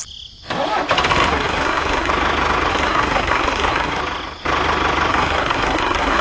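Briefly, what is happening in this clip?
Tractor engine running in several separate stretches, each starting and stopping abruptly, with quieter gaps between them.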